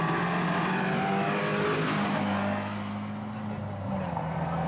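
Racing car engine at high revs accelerating up a mountain road and passing, its rush of noise easing off about three seconds in.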